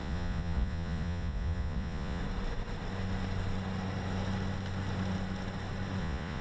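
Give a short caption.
Kubota DC-70 Plus combine harvester running steadily while cutting and threshing rice. Its diesel engine gives a constant, unchanging low note under the wider noise of the working machine.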